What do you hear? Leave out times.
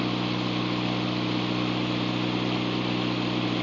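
Viking aircraft engine in a Rans S-19 running steadily on a ground run, turning its propeller.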